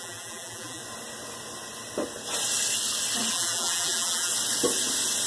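Pot of water heating toward the boil, hissing steadily as small bubbles form on the bottom, not yet at a rolling boil. The hiss gets louder and brighter about two and a half seconds in, with a few faint ticks.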